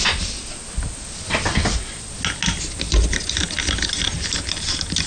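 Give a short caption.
Small precision screwdriver working screws on an opened hard disk drive's metal chassis: a run of irregular light metal clicks and scrapes.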